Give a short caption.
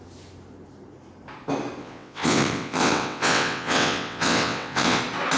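Steady hammering.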